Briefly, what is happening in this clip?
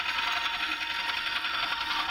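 Electric hitch-mounted boat-trailer winch (Winch Wizzard) running steadily, its motor and gears whirring as it pays out cable to let the loaded boat trailer down the slipway.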